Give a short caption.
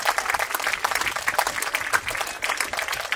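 Audience applauding, many hands clapping together.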